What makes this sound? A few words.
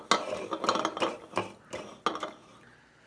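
cans and glass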